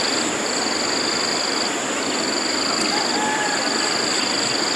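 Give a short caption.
Insects trilling in the forest.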